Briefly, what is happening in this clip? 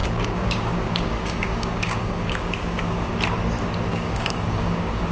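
Eating sounds at a table: irregular small clicks and crackles of grilled shrimp shells being peeled and chewed, over a steady low hum.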